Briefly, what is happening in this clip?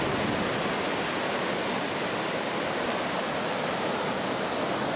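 Ocean surf breaking and washing up a flat sandy beach.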